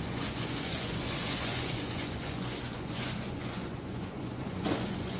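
Clear plastic bag crinkling and rustling as it is handled and pulled open.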